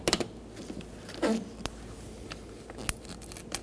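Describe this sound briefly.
Plastic vapor barrier sheet being peeled away from sticky butyl tape on a car door.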